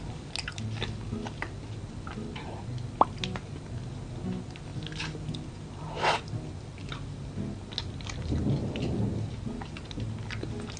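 Close-miked chewing and wet mouth sounds from eating a soft matcha ice-cream cake, with scattered small clicks and a few short soft bursts.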